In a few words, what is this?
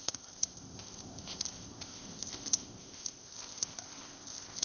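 clicks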